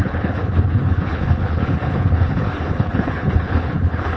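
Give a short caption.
Motorcycle cruising at freeway speed: a steady low rumble of engine and road noise under constant wind noise on the microphone.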